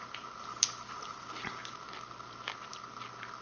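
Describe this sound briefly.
Small clicks and light rustles of hands handling candy-coated Caramel M&M's in the palm.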